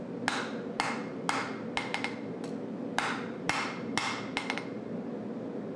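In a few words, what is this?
hammer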